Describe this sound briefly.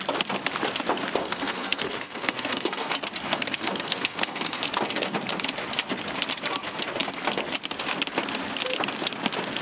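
Hail and heavy rain pelting down in a storm: a loud, steady dense patter full of sharp clicks from hailstones striking.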